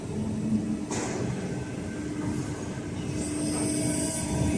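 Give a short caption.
Electric-hybrid servo press brake cycling its ram: a steady hum from the servo drive and hydraulics as the punch lowers toward the V-die and rises again.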